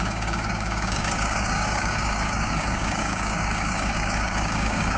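Diesel engines of a Mahindra Arjun 555 DI tractor, stuck in mud with a loaded trolley, and a JCB 3DX backhoe running steadily together.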